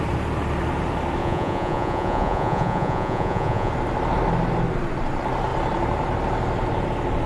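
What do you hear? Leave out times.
Heavy truck engine running steadily.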